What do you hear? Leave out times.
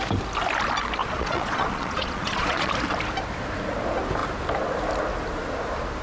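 Kayak paddle strokes.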